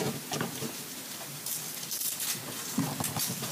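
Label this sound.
paper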